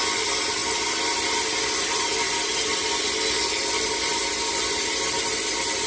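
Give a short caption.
Homemade vapor blaster running continuously: compressed air driving a water-and-abrasive slurry from the nozzle against a metal part, a steady hiss with a hum underneath.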